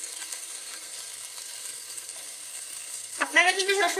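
Mustard paste and spice masala sizzling in hot mustard oil in a pan, a steady hiss.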